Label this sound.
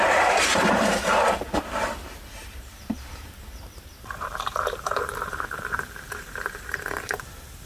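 pouring tea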